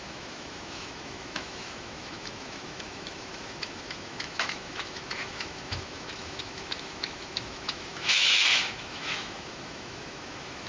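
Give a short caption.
Ragdoll cat lapping milk with its tongue.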